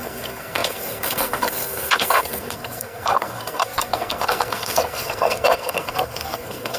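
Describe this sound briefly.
Irregular light clicks, taps and rattles of a thin direct-attach copper network cable being pushed into slotted plastic cable raceway on the wall and handled by hand, over a faint steady hum.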